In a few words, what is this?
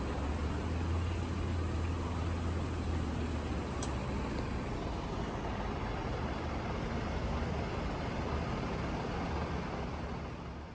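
vehicle engine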